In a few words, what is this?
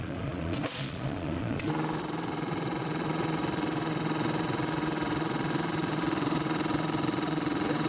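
engine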